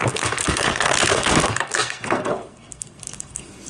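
Clear plastic packaging tray crinkling and crackling as an action figure is pulled out of it. The crackling is dense and loud for the first two and a half seconds, then thins to a few light clicks.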